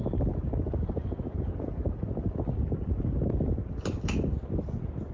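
A 52-inch Harbor Breeze Edenton ceiling fan running, heard as a heavy, unsteady low rumble of moving air. Two sharp clicks come about four seconds in.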